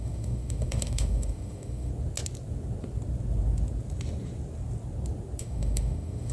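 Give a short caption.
Small fire from a paraffin-wax candle firestarter crackling faintly, with scattered sharp pops.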